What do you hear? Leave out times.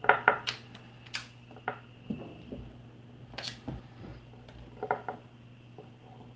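Irregular metallic clicks and knocks as the metal housing and rotor shaft of an electric fan motor are handled and fitted together.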